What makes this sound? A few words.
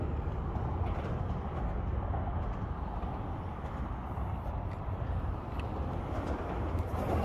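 train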